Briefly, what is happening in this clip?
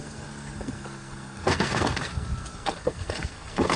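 Knocks and clatter of gear being handled in a flat-bottomed boat.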